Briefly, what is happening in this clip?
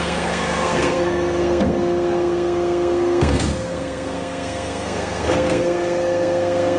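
SG-100-II two-station pipe end forming machine working a steel pipe.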